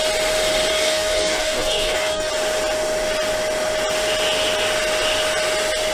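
Vacuum cleaner running steadily with a high, even whine, its hose nozzle sucking metal filings off the van's roof, with scattered small ticks as the bits are drawn up the hose.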